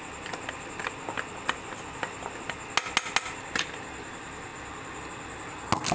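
A wooden spatula clicking and knocking against a frying pan of hot oil and spice powder as it is stirred, with a run of light clicks and then two louder knocks about five and a half seconds in.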